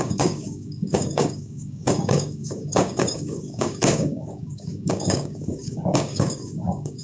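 Tarot cards being handled and laid out: about twenty light ticks and taps at an uneven pace, the loudest about three and a half seconds in.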